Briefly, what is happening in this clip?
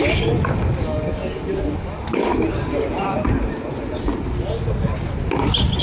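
Frontón a mano rally.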